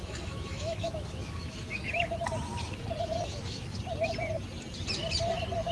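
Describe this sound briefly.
Birds calling.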